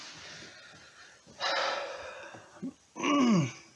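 A man smoking a tobacco pipe: soft breathy puffs, then a louder exhale about one and a half seconds in. Near the end comes a loud voiced sigh that falls in pitch.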